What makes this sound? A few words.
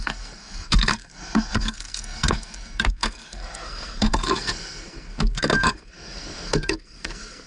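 knocking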